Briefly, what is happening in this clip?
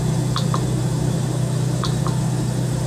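Small water circulation pump running with a steady low hum as it circulates water through the tank's tubing.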